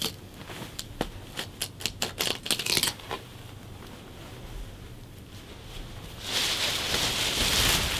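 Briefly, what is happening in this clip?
Carpet being ripped up off a concrete floor, in irregular runs of crackling snaps and tearing.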